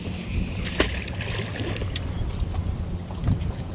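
A boat motor running steadily, a low hum, with wind on the microphone and a sharp click about a second in.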